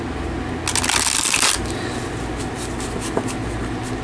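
A deck of tarot cards riffle-shuffled by hand: one quick, dense fluttering run of cards lasting under a second, about a second in. Faint light taps follow as the deck is squared.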